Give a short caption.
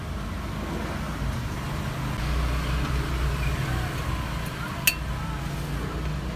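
Swing-top glass oil bottle being handled.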